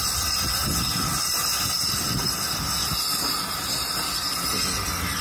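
Steam train passing beneath: a steady hiss of steam over the low rumble of the carriages running below.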